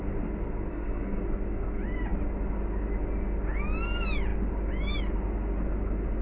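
Newborn kittens mewing: three short, high-pitched mews that rise and fall, about two, four and five seconds in, the middle one loudest.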